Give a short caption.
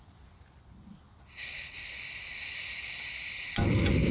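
Knife clicking against a plastic cutting board as Spam is sliced, a few separate taps.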